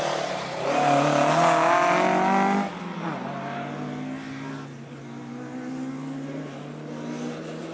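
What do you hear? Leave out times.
Rally cars' engines revving hard through a tyre chicane, in loud bursts of acceleration whose pitch climbs and drops with each gear change. About three cars go through.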